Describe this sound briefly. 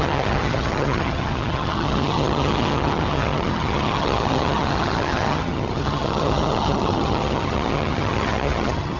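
Small waves washing onto a sandy beach at the water's edge.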